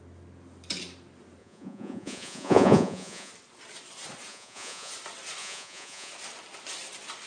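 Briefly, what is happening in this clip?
A couple of small knocks.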